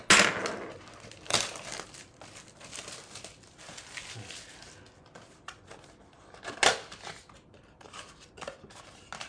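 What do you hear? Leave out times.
Cardboard blaster box of trading cards being pierced with a pointed tool and torn open by hand.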